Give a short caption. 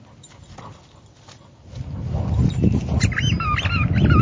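A German Shorthaired Pointer chewing and mouthing a ball in the grass close by, with a few short sharp squeaks.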